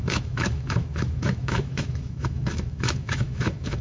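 A tarot deck being overhand-shuffled in the hands: a faint, irregular run of soft card clicks and slaps, about four a second.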